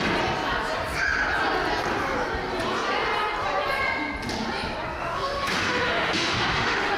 cologne, mainzer str, school ground, gymhall
in the afternoon, open gym for kids
soundmap nrw: social ambiences/ listen to the people in & outdoor topographic field recordings
mainzer strasse. school ground, 4 August 2009, ~15:00